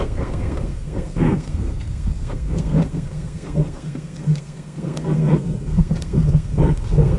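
Small fishing boat at sea: wind buffeting the microphone in irregular gusts over a steady low hum, with a few faint clicks.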